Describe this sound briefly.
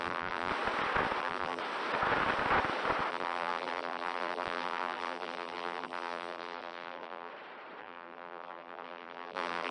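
Electric motor and propeller of a Mini Talon RC plane heard through its onboard camera.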